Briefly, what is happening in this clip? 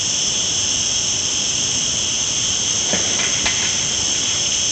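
Steady high insect chirring.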